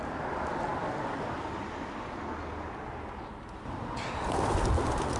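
Pigeons cooing over a steady outdoor hiss, with a louder burst of sharp crackling and low thuds about four seconds in.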